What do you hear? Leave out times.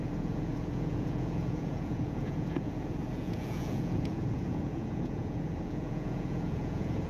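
Truck engine running steadily while driving.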